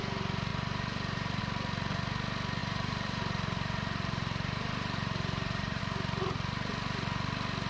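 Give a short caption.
Motor-driven cassava grater running steadily as peeled cassava roots are pressed into it and grated.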